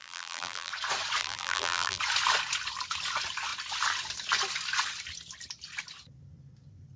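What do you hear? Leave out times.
Water splashing and churning as a person swims through a pool.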